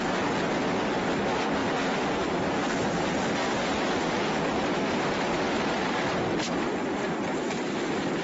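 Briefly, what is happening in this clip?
Loud, steady wind buffeting a microphone held at the window of an SUV driving fast over rough pasture, with a few crackles and the vehicle's running noise beneath it.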